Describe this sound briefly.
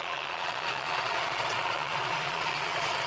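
A vehicle heard from inside as it moves off.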